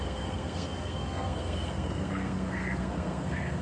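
Steady low rumble of diesel engines, from the towboat pushing barges and the freight train's locomotives, with a faint thin high tone that fades out about halfway through and a few short chirps above it.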